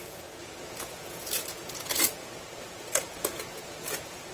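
Thin clear plastic protective film crinkling in light, scattered crackles as it is peeled off a small plastic solar toy airplane.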